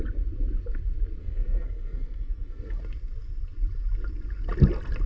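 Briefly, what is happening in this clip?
Muffled underwater water noise picked up through a camera's waterproof housing.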